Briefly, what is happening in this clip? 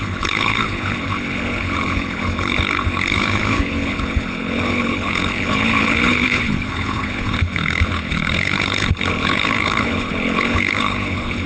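Off-road motorcycle engine, ridden over a rough trail, revving up and falling back again and again, with frequent sharp knocks and rattles as the bike hits rocks and bumps.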